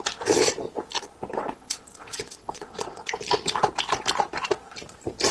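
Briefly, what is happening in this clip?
Close-miked wet chewing and lip smacking of a man eating spicy braised fish, a dense run of short smacks and clicks.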